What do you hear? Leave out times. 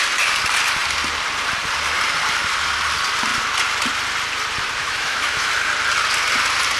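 Many battery-powered Takara Tomy Plarail toy trains running at once on plastic track: a steady, dense whirring clatter of small motors and wheels, with scattered clicks.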